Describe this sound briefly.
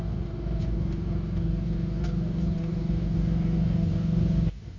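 A motor running steadily at an even pitch, slowly growing louder.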